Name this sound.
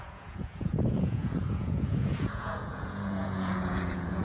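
race car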